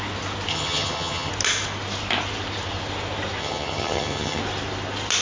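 Coral cutters snipping branches off an Acropora colony: sharp, crisp snaps of the stony skeleton, one about one and a half seconds in, another half a second later, and the loudest near the end. A steady low hum runs underneath.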